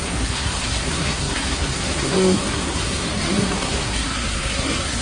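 A paper wasp's wings buzzing faintly in flight, the pitch wavering, heard a couple of times through the middle over a low steady background rumble.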